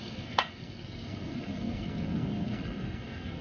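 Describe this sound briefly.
Stingray pieces frying in butter in a large steel disco over a propane burner, stirred with a nylon slotted spoon, over a steady low rumble.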